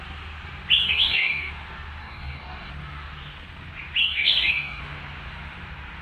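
A wild bird calling twice, about three seconds apart, each call a short burst of rapid high chirps lasting under a second.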